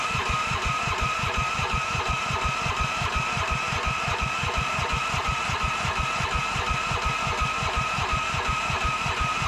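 Raven 15 hp 420 cc single-cylinder engine being cranked by its electric starter on full choke without catching: a steady whine over an even chugging rhythm, stopping abruptly near the end. The owner suspects the starter isn't getting enough power, perhaps a battery that isn't turning the engine over fast enough.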